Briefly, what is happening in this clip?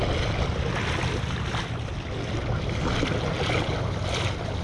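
Wind rumbling on the microphone over water lapping and splashing against a small open skiff, which is being hauled by hand along a salmon setnet's float line.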